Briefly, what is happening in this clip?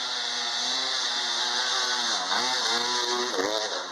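Two-stroke dirt bike engine revving hard as the bike comes up a muddy trail. Its pitch rises and falls with the throttle and gear changes, and it grows louder as the bike closes in.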